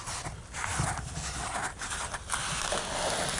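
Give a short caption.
Hands rubbing and pressing a molded carpet bed liner panel onto a pickup bed's sidewall and its hook-and-loop fasteners: faint, irregular rustling and scraping of carpet.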